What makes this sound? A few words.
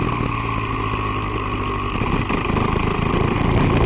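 kart engine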